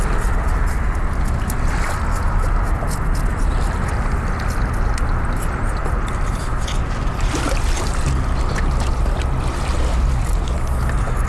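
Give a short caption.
Steady wind rumble on the microphone over shallow water sloshing and gurgling against a beached boat's hull, with scattered light clicks.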